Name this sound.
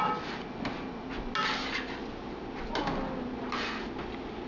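spatula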